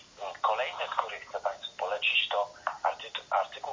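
A person talking continuously, the voice thin and narrow-band, cut off below about 500 Hz and above about 4 kHz, like speech heard over a telephone line.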